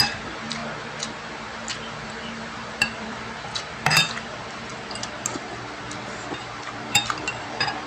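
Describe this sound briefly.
A spoon clinking against a dish while eating: scattered sharp clinks with a short ring, several coming in quick clusters, over a low steady hum.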